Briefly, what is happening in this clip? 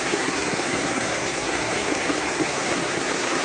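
Spring water gushing out from under the ground and pouring down a rock face: a steady rush of splashing water.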